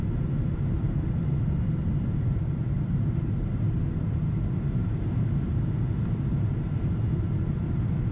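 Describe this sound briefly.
Boeing 777-200ER cabin noise in flight: a loud, steady low rumble of engines and airflow, with a faint steady whine above it and no change throughout.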